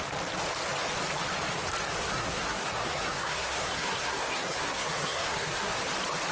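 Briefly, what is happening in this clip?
Shallow stream running steadily over rocks, with a few brief clicks of a knife against a freshwater pearl mussel shell.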